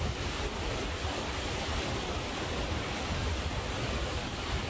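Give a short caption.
Ocean surf washing on a shore in a steady, unbroken roar, with wind buffeting the microphone and adding a deep rumble.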